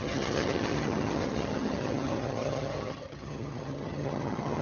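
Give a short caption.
Double-stack intermodal freight train rolling past: the steady rumble and rattle of the well cars' wheels on the rail, with brief high wheel squeals.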